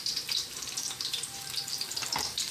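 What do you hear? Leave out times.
Ginger, garlic and onion sizzling in hot oil in a metal pan, with a spoon scraping and clicking against the pan at an irregular pace as they are stirred.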